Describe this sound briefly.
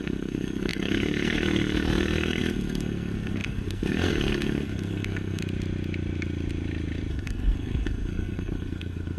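Honda CRF 230F dirt bike's single-cylinder four-stroke engine running under way.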